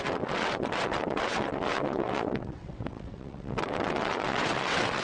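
Air rushing over the camera's microphone with crackling, rustling buffeting as the balloon payload drops after the balloon has burst. It eases for about a second around two and a half seconds in.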